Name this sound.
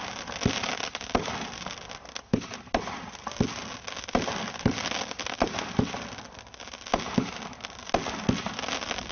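fireworks cake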